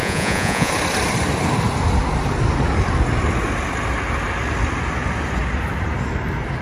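Wind buffeting the microphone: a steady, uneven low rumble with a soft hiss above it.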